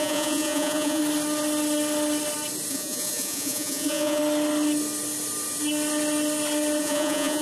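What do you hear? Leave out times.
CNC router spindle running at a steady high pitch while its pointed bit carves a pattern into a chipboard panel, the cutting noise swelling and fading several times as the tool moves through the cut.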